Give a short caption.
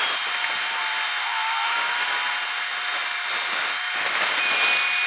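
Track maintenance machines working, a tamper and a ballast regulator, heard as a continuous rasping, sawing-like noise with only the higher pitches present. It swells louder a couple of times and carries a few brief whistling glides.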